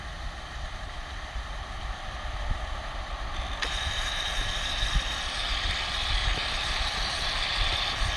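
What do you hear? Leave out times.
Passenger express behind a PKP EP09 electric locomotive passing at speed.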